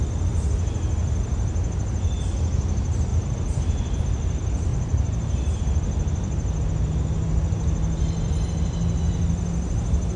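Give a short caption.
Insects trilling steadily at a high pitch over a low background rumble, with faint short chirps now and then.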